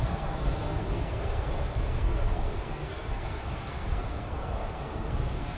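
Lufthansa Airbus A320's CFM56 jet engines running at taxi power as it rolls past: a steady low rumble that eases off a little about two and a half seconds in.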